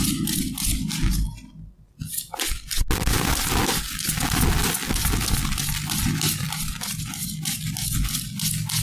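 A deck of tarot cards being shuffled by hand: a rapid run of papery card flicks. The shuffling pauses about a second in, a single sharp tap follows, and then it starts again.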